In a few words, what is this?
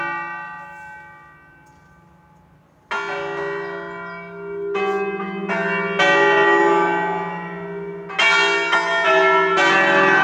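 church bells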